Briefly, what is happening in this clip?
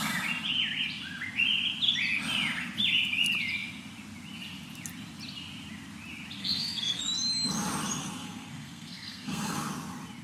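Birds chirping and twittering in quick rising and falling calls, in two flurries, over a steady low background rumble.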